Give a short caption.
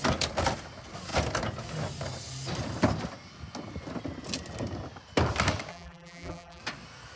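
McNeilus rear-load garbage truck running while carts are tipped into its hopper by hand: repeated loud bangs and clatter as the plastic carts knock against the hopper and trash drops in, over the steady hum of the truck's engine.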